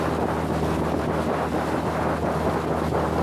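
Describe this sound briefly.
Motorboat engine running steadily under way, a low even hum, mixed with wind buffeting the microphone and water rushing past the hull.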